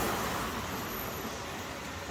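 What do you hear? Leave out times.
City street traffic: cars passing on the road.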